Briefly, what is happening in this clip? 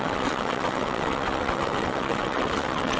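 RC car driving over a rough chip-seal path, heard from on board: a steady rush of tyre and drivetrain noise.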